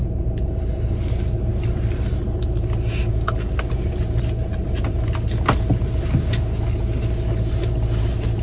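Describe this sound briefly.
A car's engine running, heard from inside the cabin as a steady low rumble, with a few light clicks over it.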